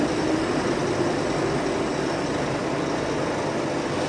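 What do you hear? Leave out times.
Interior sound of a Scania K320UA articulated bus's diesel engine and drivetrain, a steady running drone with road rumble.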